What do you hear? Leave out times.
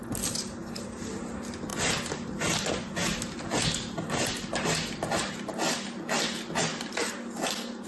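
A thin metal blade slicing through packed kinetic sand, first in soft scrapes.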